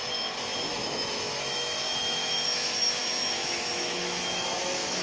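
Turbocharged Ford three-valve V8 of a drift car held at full throttle in a burnout, the rear tyres spinning and smoking on the pavement; a steady, unbroken noise at a constant level.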